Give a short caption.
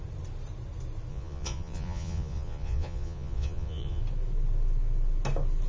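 Spatula scraping and tapping on a non-stick frying pan as half-cooked mini uttapams are lifted out, with a few sharp clinks.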